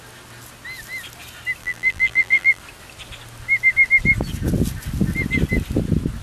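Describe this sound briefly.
Emu chicks peeping.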